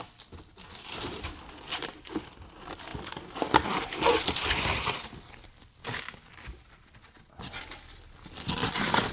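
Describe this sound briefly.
Packing material being torn and crumpled as a boxed wheel is unpacked: irregular rustling, crinkling and ripping, with short pauses between bursts of handling.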